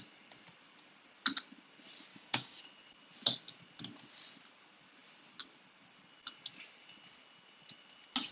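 Sparse, quiet clicks of a computer keyboard and mouse, one or a few at a time with pauses of a second or so between.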